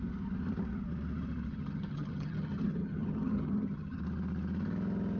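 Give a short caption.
Can-Am Renegade XMR ATV's V-twin engine running under way on a gravel trail, its pitch rising and falling several times as the throttle is opened and eased off.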